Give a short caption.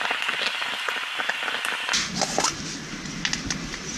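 Self-heating meal pouch fizzing and crackling faintly as its water-activated heater pack reacts.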